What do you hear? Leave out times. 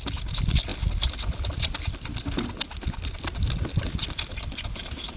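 Two goat kids sucking milk from rubber teats on hand-held bottles, a faint, rapid run of wet clicking and smacking.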